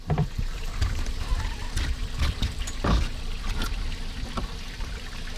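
Water sloshing around a small boat's hull on a river current, with a few scattered knocks and bumps as the bow works into a brush pile; the loudest knock comes about two and a half seconds in.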